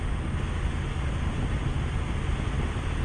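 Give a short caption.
Helicopter engine and rotor noise heard from inside the cabin: a steady, loud drone with a strong low rumble.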